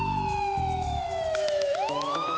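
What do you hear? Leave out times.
Ambulance siren wailing.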